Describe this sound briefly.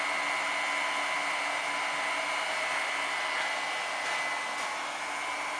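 Cooling fans of two 300 W lipo balance chargers and their switching DC power supplies running steadily while charging a 10S drone battery: an even whirring hiss with a few faint steady whines.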